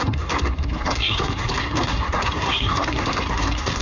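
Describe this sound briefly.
Treadle sewing machine stitching through fabric and water-soluble paper in a hoop, as a fast, even patter of needle strokes.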